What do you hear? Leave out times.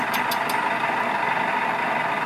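Wasino LRS-55A lathe: two clicks.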